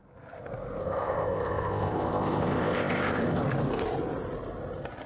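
Skateboard wheels rolling past on pavement, swelling up and fading away, with a few sharp clicks near the loudest point.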